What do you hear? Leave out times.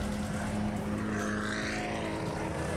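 Hill-climb race car engines at high revs as the cars pass on the road.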